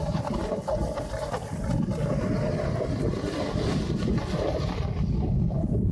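Snowboard sliding and scraping over firm, tracked snow: a continuous rough hiss with a low rumble from wind on the microphone.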